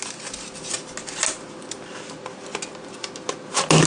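Hard plastic packaging being worked by hand to free a mouse, with scattered faint clicks and a stronger tick about one and a half seconds in. A loud sharp clack comes near the end.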